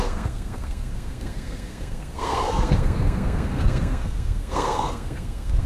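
A man breathing hard and gasping against the cold, three loud breaths about two and a half seconds apart.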